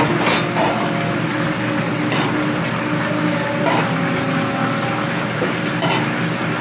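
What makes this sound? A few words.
tongs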